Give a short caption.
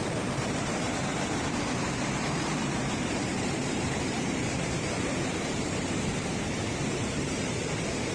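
Steady rush of a waterfall stream tumbling over rocks, a constant white-water noise.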